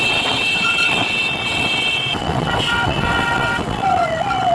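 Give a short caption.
Road and wind noise from vehicles moving at speed in a police-escorted convoy.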